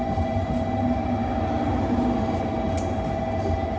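A train running with a steady low rumble and a constant whine over it, with light clicks in the second half.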